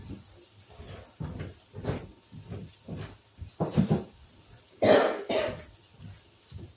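A woman coughing and clearing her throat several times in short bursts, the loudest cough about five seconds in.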